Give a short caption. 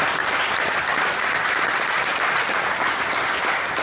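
Audience applauding for a newly promoted black belt.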